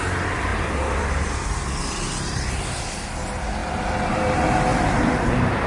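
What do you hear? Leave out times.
Road traffic: cars and a city bus driving past on the avenue.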